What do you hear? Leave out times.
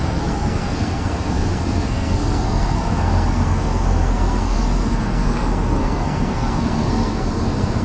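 Road traffic noise at a city intersection: cars and motorbikes passing, heard as a steady, even rumble.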